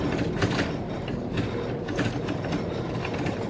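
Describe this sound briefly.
Scania K320IA bus engine running under way, heard from the driver's cab.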